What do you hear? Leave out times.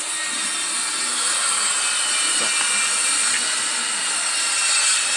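Galvanized steel brackets being rummaged and slid against each other and the cardboard bin.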